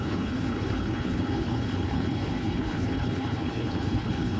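Steady hum of running bakery machinery: a low drone with a few faint steady tones above it, unchanging throughout.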